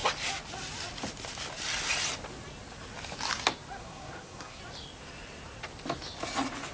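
Vinyl LP record being slid out of its paper sleeve and set on a turntable: a soft brushing swish about two seconds in and a few faint clicks of handling.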